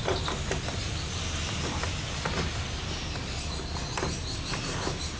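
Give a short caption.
Irregular sharp clicks and knocks from the Yamaha Soul GT scooter's rear wheel and final-drive gearbox as the wheel is rocked back and forth by hand, over a steady low hum. This kind of knocking is typically a sign of too much play between the reduction gears, from worn gears or bearings.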